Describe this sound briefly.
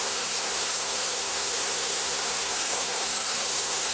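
Steady rush of water running over rocks in a garden stream.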